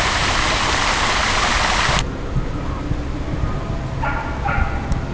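Water splashing steadily from a tiled mosaic fountain, cutting off abruptly about two seconds in. After that comes a much quieter open-air ambience with two faint short calls a little past the middle.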